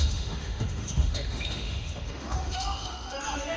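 Basketball play on a hardwood court in a large, echoing gym: the ball and feet thud repeatedly on the floor, with short sneaker squeaks. Players shout out near the end.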